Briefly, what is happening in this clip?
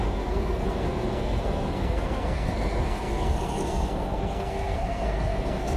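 Indoor racing go-kart running at speed, heard from the driver's seat.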